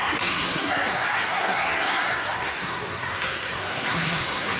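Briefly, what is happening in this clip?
Ice hockey rink ambience during play: spectators' voices talking in the background, with scattered sharp clacks and knocks of sticks, puck and boards over a steady low hum.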